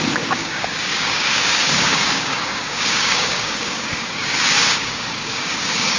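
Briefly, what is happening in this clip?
Steady hissing room noise in a church, swelling and fading a little, with a few faint knocks and rustles.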